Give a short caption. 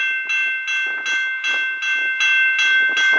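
Level-crossing warning bell ringing in a fast, even rhythm as the crossing activates.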